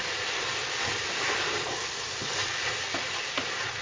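Bacon, sliced calabresa and soaked lentils sizzling steadily in a hot pressure cooker as a wooden spoon stirs them, with a sharper knock about four seconds in.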